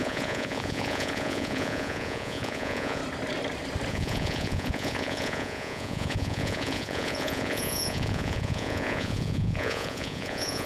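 Mountain bike descending a dirt-and-rock trail at race speed: tyres running over the ground and the bike rattling. Wind buffets the microphone in several gusts.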